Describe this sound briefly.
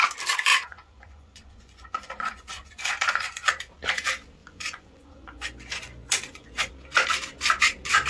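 Hands handling and working toilet cistern mechanism parts.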